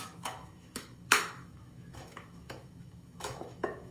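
Makeup items and a makeup case being handled on a counter: a string of small clicks and clatters, the sharpest just over a second in.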